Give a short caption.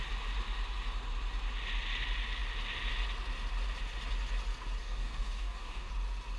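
Racing kart engine running hard at racing speed, heard from on board the kart: a steady engine drone over a heavy low rumble.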